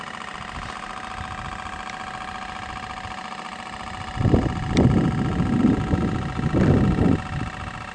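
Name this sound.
wind noise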